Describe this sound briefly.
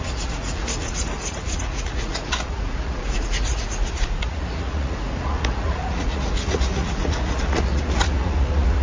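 Hobby knife cutting and scraping through styrofoam wing along a ruler.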